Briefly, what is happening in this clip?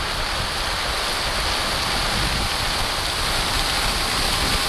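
Wind buffeting the microphone over the steady running of a John Deere S780 combine harvesting corn, its hiss growing louder as the machine comes closer.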